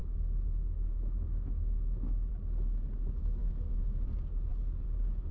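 Vehicle on the move: a steady low rumble of engine and road noise.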